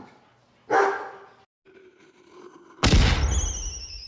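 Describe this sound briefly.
A dog barking in a quick run of barks.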